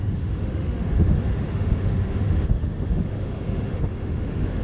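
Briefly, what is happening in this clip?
Riding sound from a touring motorcycle: steady wind rush over the bike mixed with the engine's drone, its pitch slowly rising and falling with the throttle.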